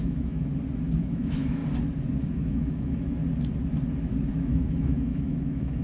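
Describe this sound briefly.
Steady low rumble in the passenger cabin of a KTX high-speed train as it pulls slowly into the station and comes to a stop.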